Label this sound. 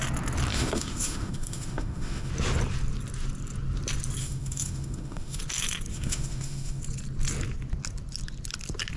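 fishing gear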